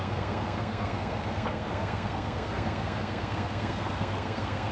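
Heavy diesel engine of a hot farm pulling tractor, an International, idling with a steady low drone after its pull.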